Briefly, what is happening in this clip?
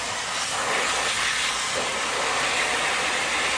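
Carpet-cleaning extractor hissing steadily through an upholstery extraction tool being drawn across fabric.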